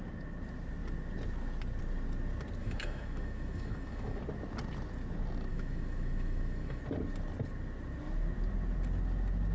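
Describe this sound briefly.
Car on the move.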